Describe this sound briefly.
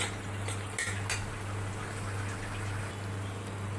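Flat metal spatula scraping and stirring thick papaya jam in a kadai.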